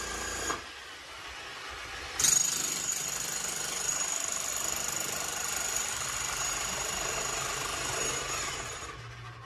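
Corded electric jackhammer breaking up hard ground. It runs at a lower level at first, then hammers steadily at full power from about two seconds in, and eases off near the end.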